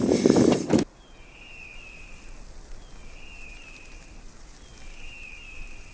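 Wind buffeting the microphone, a loud rumble that cuts off abruptly about a second in. Then open outdoor ambience in which a bird repeats a short high whistled phrase three times, about a second each.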